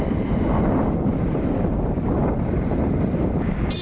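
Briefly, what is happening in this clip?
Wind buffeting the phone's microphone with a steady rumble.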